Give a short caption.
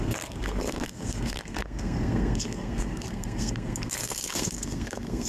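Plastic packaging crinkling and rustling, with scattered short knocks and taps, as goods are handled and packed into a cardboard carton.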